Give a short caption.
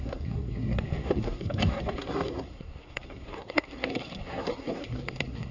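Mountain bike descending a dry dirt trail: knobby 26x2.5 Continental Mountain King tyres rolling over dirt and small rocks, with many clicks and rattles from the Norco Storm hardtail and wind buffeting the microphone. The noise swells and eases several times.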